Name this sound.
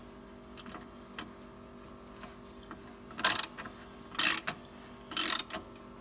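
ratchet wrench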